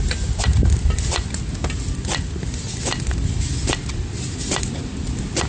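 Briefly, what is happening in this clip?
Chopping.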